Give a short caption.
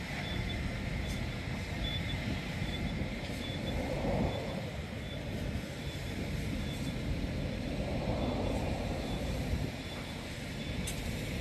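Steady low noise of a car fire being fought on a motorway, from the burning car and the running equipment. There are a few sharp pops and a faint high beep repeating in short dashes throughout.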